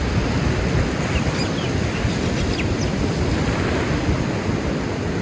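Ocean surf breaking and washing over a rocky shore, a steady rush, with wind rumbling on the microphone.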